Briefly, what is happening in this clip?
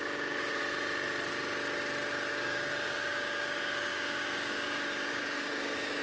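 Sunnen HBS-1300 cylinder-head resurfacing machine running steadily with a hum of several held tones, its cutter taking an oiled finish pass across the deck of an aluminium Volvo 240 cylinder head.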